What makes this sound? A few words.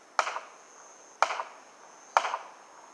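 wood striking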